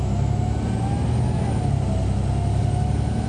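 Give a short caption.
Van Hool AG300 bus's DAF PR228S six-cylinder diesel heard from inside the cabin: it slows and idles at a stop.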